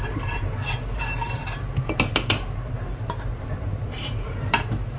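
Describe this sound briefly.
Steel ladle stirring caramelised sugar into milk in a metal pot, scraping and clinking against the pot's sides and bottom.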